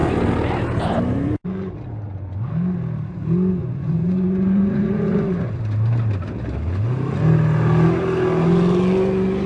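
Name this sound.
race car engine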